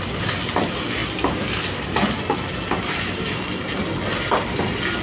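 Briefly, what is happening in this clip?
Shredded chicken in sauce sizzling in a non-stick frying pan while a wooden spoon stirs it, with scattered light taps and scrapes of the spoon against the pan.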